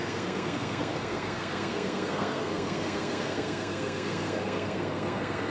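Steady low-pitched background noise with no distinct events.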